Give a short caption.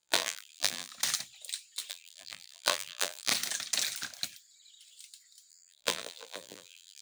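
Oil palm harvesting chisel (dodos) on a long pole being jabbed into the tough frond bases of an oil palm: irregular chopping and cracking strikes. Between them come longer rustling, crashing stretches as cut fronds tear loose and fall.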